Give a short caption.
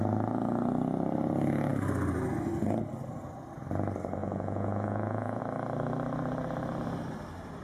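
Scania V8 truck engines accelerating past. The engine note climbs again and again through the gears, with short drops in level between pulls.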